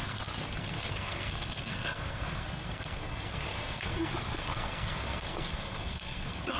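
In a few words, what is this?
room tone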